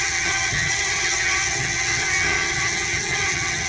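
DJI Mini quadcopter drone hovering, its four propellers giving a steady whine made of several close tones, each propeller heard individually rather than as a gurgling interference beat, with small shifts in propeller speed.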